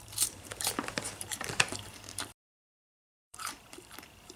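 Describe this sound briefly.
A person crunching and chewing a mouthful of popcorn.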